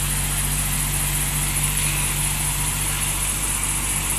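Small helicopter's engine running steadily on the ground: a constant low hum with a faint high whine.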